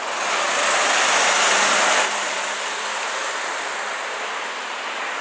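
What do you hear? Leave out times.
Road traffic passing close by, including a heavy truck: a steady rush of tyres and engines.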